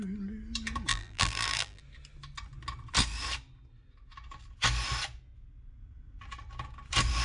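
Cordless impact driver hammering in four short bursts about two seconds apart as it backs out the crankcase cover bolts on a Briggs & Stratton 550EX push-mower engine.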